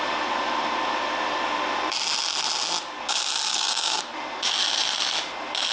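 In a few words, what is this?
welder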